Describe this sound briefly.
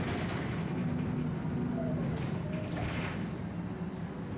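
Cabin sound of a MAN Lion's Classic city bus on the move: its MAN E2876 straight-six CNG engine drones steadily, with a whine from the ZF Ecomat 6HP504C automatic gearbox that rises and falls as the bus changes speed.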